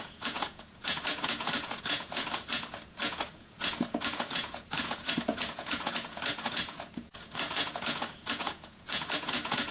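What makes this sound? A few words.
typing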